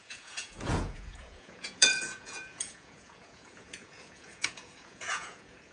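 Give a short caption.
Cutlery clinking and scraping against dishes and a pan, in scattered sharp knocks, some with a short metallic ring.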